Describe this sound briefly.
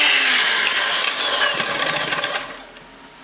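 Electric hand mixer beating boiled sweet potatoes and their cooking water in a stainless steel pot, its motor running with a steady hum.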